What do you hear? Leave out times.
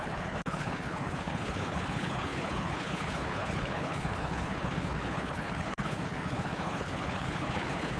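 Steady outdoor ambience: an even rushing noise with a low rumble underneath, unchanging throughout, with no distinct events.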